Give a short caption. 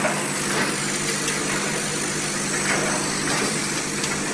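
Transparent-film (cellophane) overwrapping machine running.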